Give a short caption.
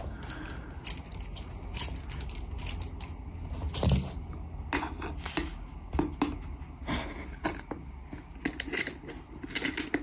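Steel G-clamp being screwed down by hand: irregular metallic clicks and clinks from its sliding T-bar handle as it is turned, a few sharper ones standing out.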